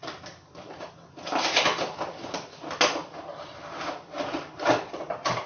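Cardboard box and plastic packaging being handled and opened: irregular rustling and scraping, with a few sharper knocks about three seconds in and near the end.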